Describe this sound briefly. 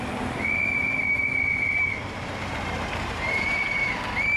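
A whistle blown in three long, steady high blasts.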